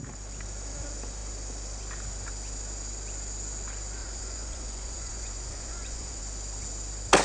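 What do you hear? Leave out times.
Rifle shots from a Howa 1500 bolt-action in .223 Remington.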